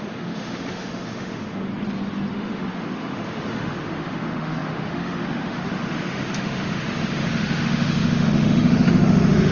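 A motor vehicle's engine running with a steady low hum that grows louder over the last few seconds.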